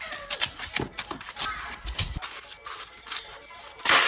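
Metal spoon scraping and scooping juicy watermelon flesh from the rind, with wet crunching and chunks dropping into a ceramic dish in a rapid run of small clicks. A single loud knock sounds near the end.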